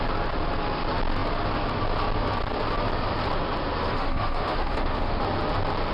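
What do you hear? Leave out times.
Heavy snow-removal machine's diesel engine running loudly and steadily under way, heard from inside the operator's cab.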